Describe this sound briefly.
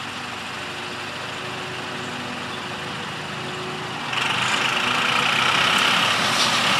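Massey Ferguson 2607 tractor's diesel engine running as it works with its front loader.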